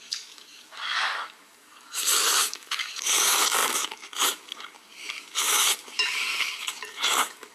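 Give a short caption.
Close-miked eating of a bowl of glass-noodle chicken soup.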